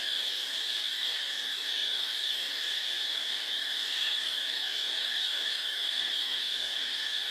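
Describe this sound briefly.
Steady high-pitched insect chorus, an unbroken even drone.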